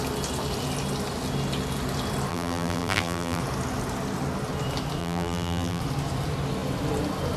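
Oil sizzling steadily in a non-stick frying pan as curry leaves and chopped ginger fry in it, with an occasional faint crackle.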